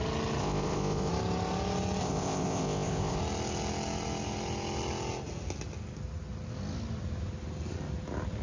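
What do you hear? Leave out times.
An off-road vehicle's engine revving hard.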